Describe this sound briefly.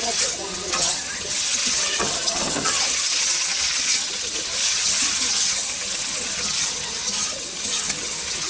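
Pointed gourd leaves and brinjal sizzling as they are stir-fried in a wide aluminium kadai, a metal spatula scraping against the pan and tossing them over and over.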